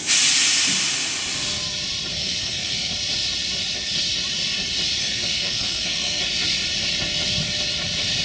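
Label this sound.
steam locomotive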